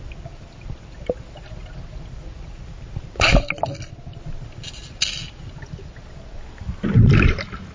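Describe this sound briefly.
Heard underwater.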